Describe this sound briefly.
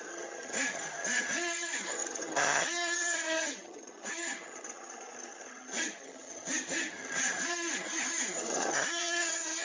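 HPI Savage X 4.6 nitro monster truck's 4.6 cc big-block glow engine revving hard and dropping back, over and over, its high buzzing pitch rising and falling with each burst of throttle. The engine is on its fourth tank of break-in, with the needles left at the factory flush setting.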